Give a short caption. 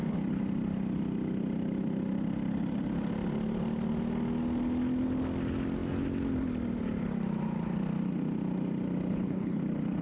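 Briggs & Stratton single-cylinder four-stroke kart engine at race pace, heard close up onboard.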